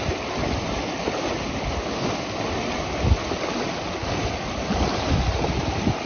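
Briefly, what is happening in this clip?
Fast, muddy floodwater rushing and churning along a roadside channel: a steady rush of water.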